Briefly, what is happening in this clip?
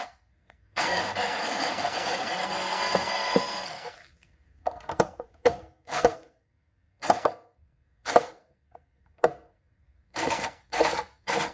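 Cordless electric screwdriver running in many short pulses.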